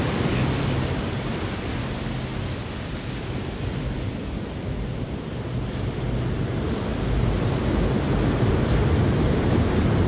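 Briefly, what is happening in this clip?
Ocean surf washing on the shore, with wind rumbling on the microphone.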